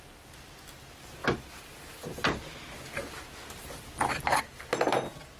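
Separate knocks and metal clinks as a cast-iron bench vise is opened and a steel guide roller, its bearing just pressed in, is lifted out from between wooden jaw pads. The knocks start about a second in, with a quick rattle of clanks near the end.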